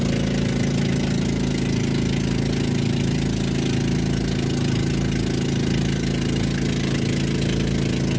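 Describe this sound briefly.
The outrigger boat's engine runs steadily while the boat is under way.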